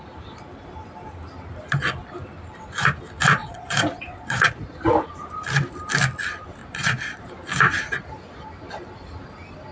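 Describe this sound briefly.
Kitchen knife slicing shallots and small red chillies on a wooden cutting board.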